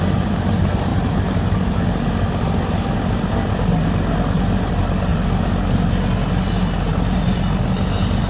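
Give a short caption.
Engine of a wooden cargo dhow running with a steady low drone as the boat motors past.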